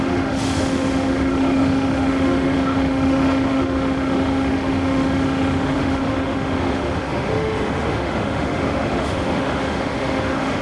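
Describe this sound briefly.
Steady low mechanical hum with a constant droning tone from a cargo ship's deck crane machinery as it hoists a train car out of the hold.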